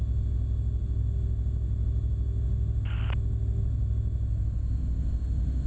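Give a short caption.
Light aircraft's engine and propeller droning steadily as heard inside the cockpit on final approach.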